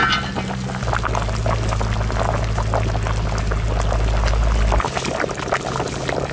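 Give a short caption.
Liquid bubbling at the boil in cooking pots over a wood fire, with small crackles from the burning wood.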